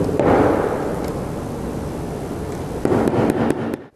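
Hammer driving a steel roll pin into a tapping machine's clutch assembly: two sharp knocks in the first half second, then a quick run of about six strikes near the end.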